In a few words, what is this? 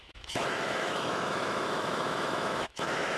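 wire brush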